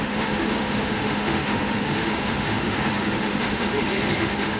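Engine of nearby farm machinery running steadily: a loud, even mechanical noise with a constant low hum under it.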